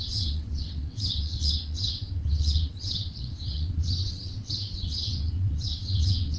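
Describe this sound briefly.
Birds chirping in the background.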